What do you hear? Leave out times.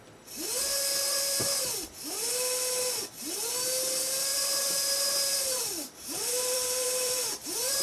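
Small VEX DC motor under Arduino PWM speed control, repeatedly spinning up to a steady whine and winding down again as the joystick is pushed and released.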